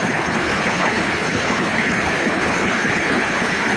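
Steady outdoor hiss, with a faint high chirp repeating about one and a half times a second.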